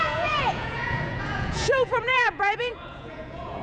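Excited shouting from voices in a gym, high-pitched and in short bursts, over a general crowd murmur; the calls die down near the end.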